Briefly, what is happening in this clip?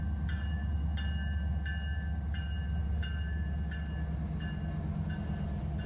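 Freight train's diesel locomotives approaching and passing with a heavy, steady low rumble.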